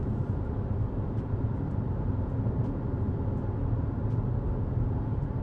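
Steady in-cabin road noise of a BMW car cruising at around 80 km/h: an even rumble of tyres, engine and wind with no changes.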